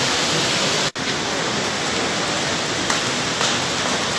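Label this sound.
noise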